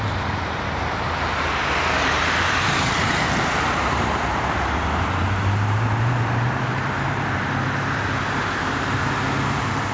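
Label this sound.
car engine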